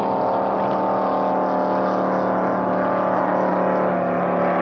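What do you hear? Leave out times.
Racing powerboat engines running at high revs on the water.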